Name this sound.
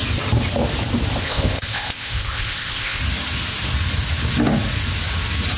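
pump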